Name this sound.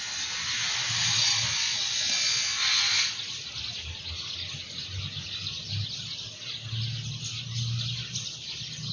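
rooster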